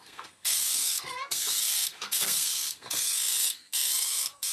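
Aerosol spray can spraying in a series of short hissing blasts, about six in a row, with brief pauses between them.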